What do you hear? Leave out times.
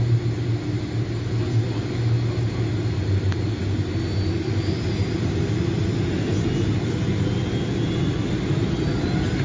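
Steady low hum of a Boeing 757-300's Rolls-Royce RB211 engines at idle, heard inside the passenger cabin over the wing.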